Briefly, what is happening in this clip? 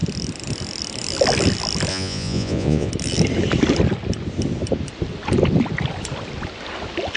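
A hooked trout splashing at the surface near the bank in a string of short separate splashes.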